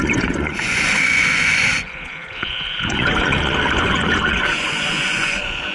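Underwater rushing and bubbling water noise with a steady hiss, dropping away for about a second roughly one and a half seconds in.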